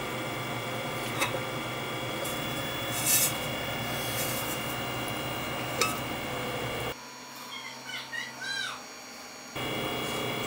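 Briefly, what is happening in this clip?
Steady electrical hum with a few small clicks and taps as a plastic rotary chuck is fitted and adjusted on a metal tumbler by hand.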